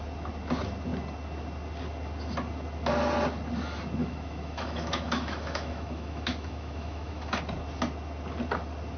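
Epson XP-6000 inkjet printer partway through its initial ink-charging cycle: a short mechanical whir about two and a half seconds in, among scattered sharp clicks and taps from its plastic lid and body being handled.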